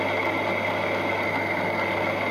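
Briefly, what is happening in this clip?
A few light clicks as a small drill bit is fitted in the chuck.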